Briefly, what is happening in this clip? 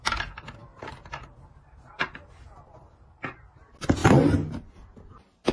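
Irregular plastic clicks, knocks and rattles as household plastic organisers (clothes hangers on a rail, a wall-mounted soap dish) are handled and set in place.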